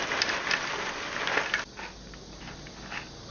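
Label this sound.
pouring cereal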